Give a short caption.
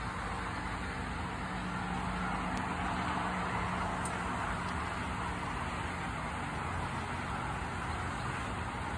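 Steady low rumble of passing road traffic and a freight train.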